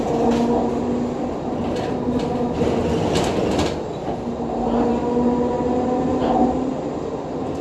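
Inside a 2014 Nova Bus LFS hybrid transit bus under way: the Cummins ISL9 diesel and Allison EP40 hybrid drive run with a steady hum and whine over road rumble. Cabin fittings rattle and knock over bumps, most often about two to four seconds in.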